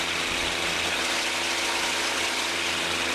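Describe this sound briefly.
Diesel railcar engine running under way, with wheel and rail noise, heard from inside a non-air-conditioned car with open windows.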